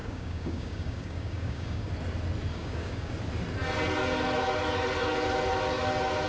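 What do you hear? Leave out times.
Union Pacific freight diesel locomotives rumble past at close range.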